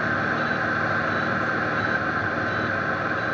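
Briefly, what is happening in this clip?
Cabin noise of a Beechcraft Baron B55 in flight: a steady drone of piston engine and propeller. The right engine is shut down and its propeller stops and feathers, leaving the left engine running alone.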